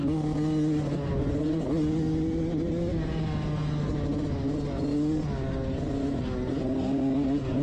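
Motocross bike engine heard from on the bike as it rides a dirt track, revs rising and falling with the throttle, with a quick rev-up near the end.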